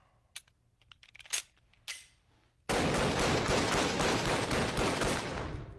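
A handgun fired in a rapid, continuous volley for about three seconds. A few scattered sharp knocks come before it.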